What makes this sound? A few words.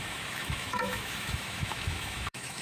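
wooden pole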